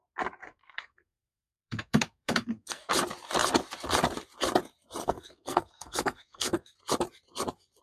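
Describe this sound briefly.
US paper banknotes rustling and flicking as they are counted by hand, in quick runs of short strokes with brief pauses between.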